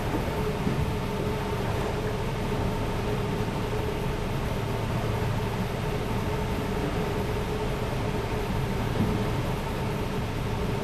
Medieval mill on Vltava reiver in Český Krumlov, in 1930's used as hydro power plant. Recording of sound of water flowing through mill race and working turbine reportedly producing electricity for a hotel and bar located in premises of the mill.
Jihozápad, Česká republika, 19 August